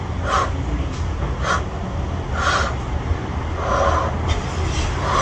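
A child blowing short puffs of breath through a plastic bubble wand, five in a row about a second apart, over a steady low rumble.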